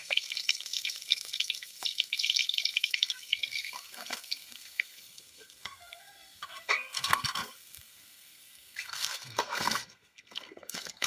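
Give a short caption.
Small whole fish frying in oil in a metal wok.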